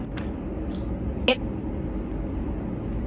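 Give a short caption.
Close-up chewing and crunching of crispy deep-fried pork skin and meat, with many irregular sharp crunches over a steady low hum.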